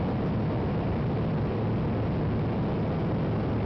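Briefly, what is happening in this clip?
Steady cabin noise of a jet airliner climbing after takeoff: engine and airflow noise heard from inside the cabin, loud and even, with a strong low hum.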